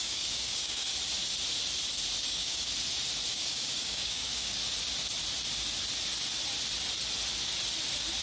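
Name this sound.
rain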